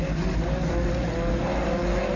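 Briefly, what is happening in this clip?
Honda Civic EG hatchback dirt-track race car's four-cylinder engine running hard at racing speed, its pitch rising and falling repeatedly as the throttle comes on and off through the turns.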